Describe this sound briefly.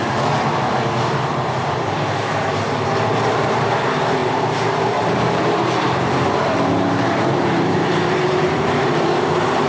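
Several USRA B-Modified dirt-track race cars' V8 engines running hard at racing speed, loud and steady.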